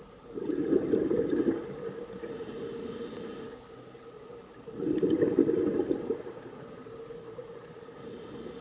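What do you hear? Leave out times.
Scuba diver breathing through a regulator, heard underwater.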